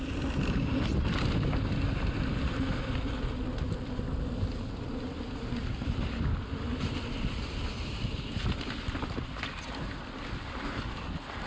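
Wind buffeting the camera microphone and a mountain bike's tyres rumbling over a dirt trail as it rides along, with a few sharp clicks and rattles from bumps.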